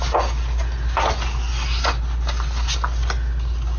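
A page of a thick-paper coloring book being turned by hand: a soft paper rustle with a few light clicks and taps, over a low steady hum.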